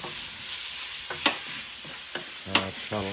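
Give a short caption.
Sliced meat sizzling as it is stir-fried in a frying pan, stirred and scraped with a wooden spatula, with sharp taps of the spatula on the pan in the later part.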